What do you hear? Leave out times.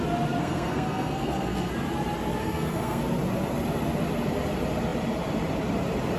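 Electric limited express train pulling out of the station. Its motors whine in several pitches that rise steadily as it gathers speed, over the rumble of the wheels.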